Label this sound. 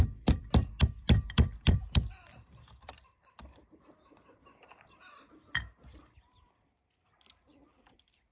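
walnut cracking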